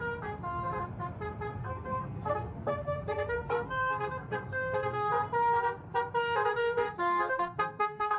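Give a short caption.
Bus 'basuri' telolet horn, a multi-tone air horn, playing a fast tune of short stepped notes without a break.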